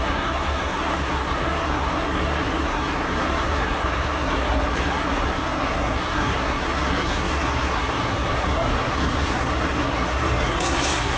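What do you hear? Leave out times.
CrossCountry Voyager diesel multiple unit arriving, its underfloor diesel engines humming and growing louder as it approaches.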